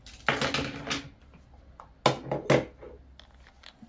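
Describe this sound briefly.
Household objects being set down and shifted on a desktop.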